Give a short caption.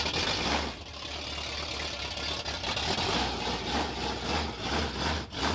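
Ford Bronco's engine running loud through its exhaust, revved repeatedly as the truck drives, with a few brief drops in loudness where the throttle eases off.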